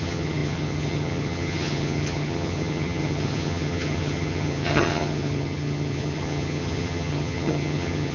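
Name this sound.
cling film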